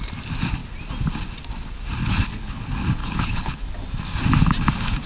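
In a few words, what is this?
boat handling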